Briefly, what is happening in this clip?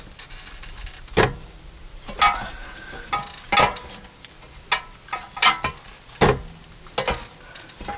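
Irregular sharp metallic clicks and knocks, some with a brief ring, as a soaped rubber exhaust hanger is worked and pried off its metal hanger rod under a car.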